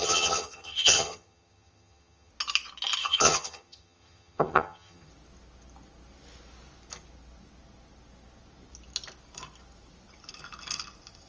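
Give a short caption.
Kitchen handling sounds from making an iced latte in a glass.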